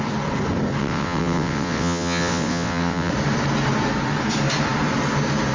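Stationary Corliss steam engine running, a steady mechanical drone with a couple of sharp clicks.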